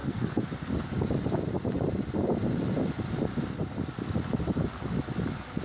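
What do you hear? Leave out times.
Wind rushing over the microphone with road noise from a moving vehicle.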